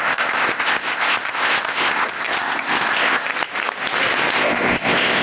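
Audience applauding in a large hall: a dense, continuous patter of many hands clapping.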